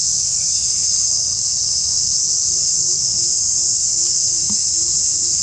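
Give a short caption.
A steady, high-pitched chorus of insects droning without a break.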